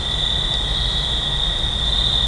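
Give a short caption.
Chorus of night-singing insects: a steady high trill with a slight pulse, over a low steady rumble.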